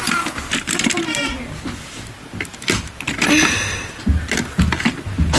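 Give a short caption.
Plastic toy parts clicking and rattling as they are handled: a die-cast toy car being set into a Hot Wheels playset and its plastic crane arm being moved, with irregular sharp clicks.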